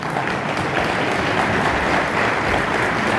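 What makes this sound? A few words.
audience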